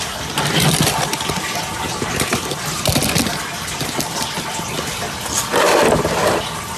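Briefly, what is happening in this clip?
Scattered short rustles and light knocks of handling as a plastic micrometer case is carried and set down.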